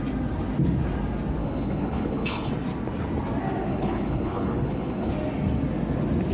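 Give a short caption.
Coloured pencil scratching and rubbing on paper during shading.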